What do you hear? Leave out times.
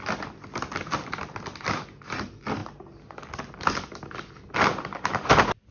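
Packaging of a muesli pouch crinkling and rustling as it is handled and opened by hand.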